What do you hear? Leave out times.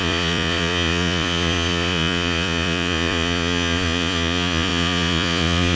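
Honda CBR250R motorcycle's single-cylinder engine running steadily as the bike cruises, over a steady rush of wind and road noise.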